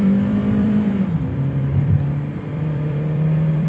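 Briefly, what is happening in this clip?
Honda Civic Reborn's 1.8-litre four-cylinder engine pulling hard under acceleration, heard from inside the cabin.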